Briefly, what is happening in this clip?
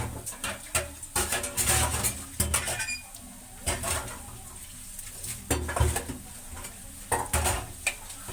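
Chopped onions sizzling in hot oil in a kadhai, with a steady hiss.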